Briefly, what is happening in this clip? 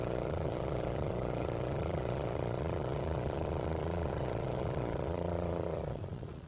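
Small motorboat's engine running steadily at cruising speed, with water rushing past the hull.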